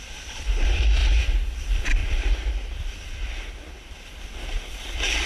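Snowboard sliding over packed, tracked snow: a scraping hiss that swells about half a second in and again near the end, over wind buffeting the camera microphone.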